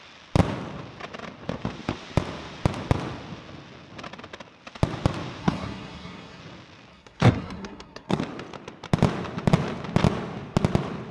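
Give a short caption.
Fireworks display with aerial shells bursting in rapid succession: a dense run of sharp bangs and booms, with a few brief lulls before it builds again.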